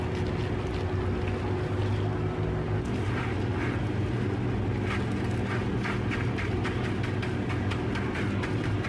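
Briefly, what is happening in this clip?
Gloved hands pressing a pork cutlet into panko breadcrumbs: soft crackles and plastic-glove rustling over a steady low background hum.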